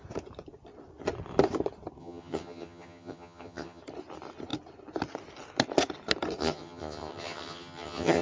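Hands handling new K&N replacement air filters and their packaging: irregular taps, knocks and short scrapes.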